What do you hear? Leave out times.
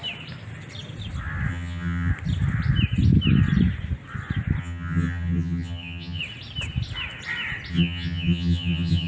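Bird calls.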